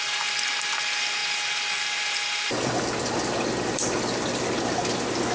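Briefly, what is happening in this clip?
Steady trickle and splash of water from a small aquarium's built-in filter.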